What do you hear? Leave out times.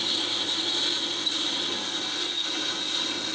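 Metal lathe running with a boring bar cutting the inside of a steel workpiece.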